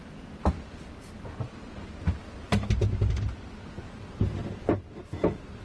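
A handful of sharp wooden and metal knocks and clunks as a restored axe is handled and set against a wooden wall among other hand tools, with a brief low rumble of handling in the middle.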